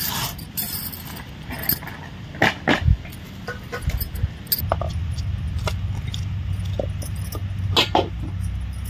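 Masala being ground for the curry: scattered light clicks and metallic clinks, the loudest a pair about two and a half seconds in and another pair about seven and a half seconds in. A faint low hum sets in about four and a half seconds in.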